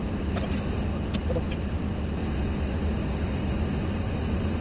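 Steady cockpit noise of an Airbus A330-300 in flight on approach: a continuous low rumble with a rush of air, and a faint click about one and a half seconds in.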